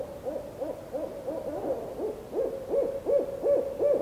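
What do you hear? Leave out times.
An owl hooting.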